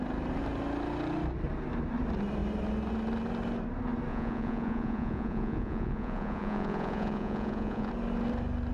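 Ford Triton 6.8 V10 engine heard from inside the truck's cab, revving up with rising pitch under acceleration for about two seconds. After a brief break, it pulls on at a steady pitch under load.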